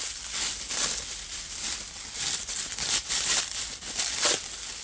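Thin black plastic bin bag crinkling and rustling as it is pulled and unwrapped by hand, a dense, irregular crackle throughout.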